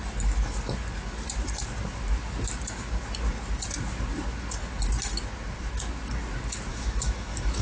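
Wooden double-pointed knitting needles clicking and tapping against each other in quick, irregular ticks as stitches are slipped from one needle onto two, over a faint low hum.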